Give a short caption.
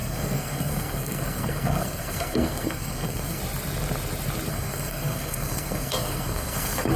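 Mushroom soup bubbling at a boil in a glass pot, a steady quiet simmering hiss, with a wooden spoon stirring and knocking lightly against the pot a few times.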